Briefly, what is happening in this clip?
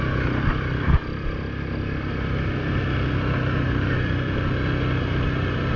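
ATV engine running steadily under way on a dirt trail, with the rattle of the machine over the ground and a few sharp knocks.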